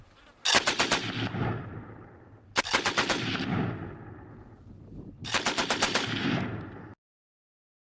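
An automatic rifle firing three short full-auto bursts of several rapid shots each, about two and a half seconds apart. Each burst is followed by a rolling echo.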